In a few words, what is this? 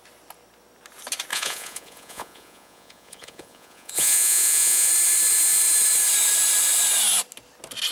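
cordless drill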